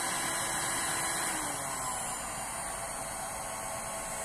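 Handheld heat gun running steadily, its fan blowing hot air across wet resin to push the white wave edge. Its hum drops a little in pitch and level about one and a half seconds in.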